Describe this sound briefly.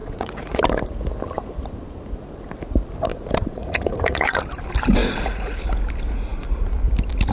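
Muffled underwater sound heard through an action camera's waterproof housing: water gurgling and rushing past in a handful of louder surges as the swimmer moves, with quieter stretches between them.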